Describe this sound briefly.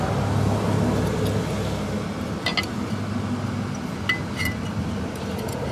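Light metallic clinks and clicks, a handful scattered through, as a clutch release bearing and its spring clip are fitted by hand onto a manual transmission's input shaft and release fork, over a steady low hum.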